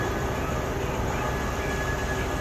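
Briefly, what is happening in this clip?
Heavy diesel mining machinery, a Komatsu PC4000 hydraulic mining shovel working an XCMG haul truck, running steadily.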